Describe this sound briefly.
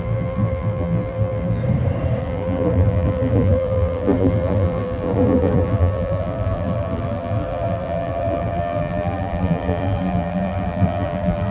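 JR West 225-5100 series electric train with Toshiba IGBT VVVF traction motors, heard from inside a motor car while running: a steady wheel-and-rail rumble under a motor whine that slowly rises in pitch as the train gains speed. A few knocks come as the wheels pass rail joints.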